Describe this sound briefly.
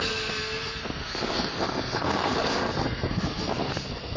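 Synergy N5 nitro R/C helicopter flying overhead.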